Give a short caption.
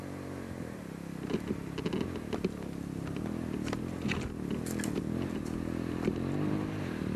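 GIO X35 trail motorcycle engine running on a single-track ride.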